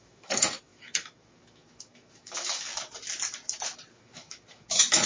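Plastic bag of decorative filler crinkling and rustling in short bursts as it is handled and opened.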